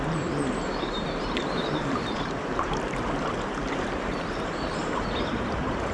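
Steady rush of a river running high after rain, with a few faint bird chirps over it.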